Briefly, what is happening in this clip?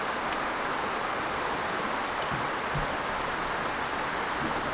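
Steady rush of water pouring over a low concrete spillway weir.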